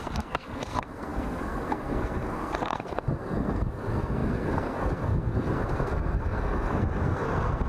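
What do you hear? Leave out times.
Wind rushing over an action camera's microphone together with the rolling noise of a KTM Ultra Ride mountain bike's tyres on a paved path. Loud and steady.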